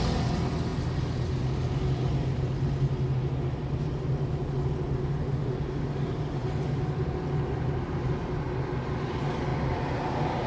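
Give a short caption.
Car engine and tyre noise heard from inside the cabin while driving: a steady low drone.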